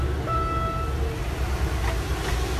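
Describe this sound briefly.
Diesel multiple-unit passenger train rolling through a level crossing, a steady rumble with wheel clicks over the rail joints.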